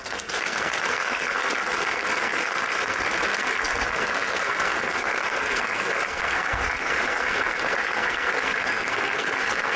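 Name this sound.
audience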